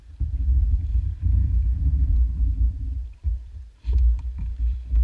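Low rumbling and buffeting from wind on the microphone in a small boat on open water. It runs heavily for about three seconds, then comes as a few bumps and knocks in the second half while the paddle is laid across the hull and a bamboo pole is handled.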